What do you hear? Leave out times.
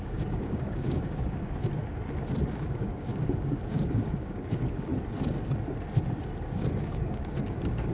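Cabin noise of a Toyota Camry driving through flooded streets in the rain: a steady low rumble of engine and tyres pushing through water, heard from inside the car.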